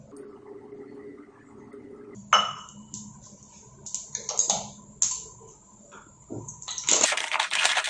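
A few light clicks and knocks of kitchenware on a pan on a gas stove, then, about seven seconds in, the loud crinkling of a plastic papad packet being handled and cut open with scissors.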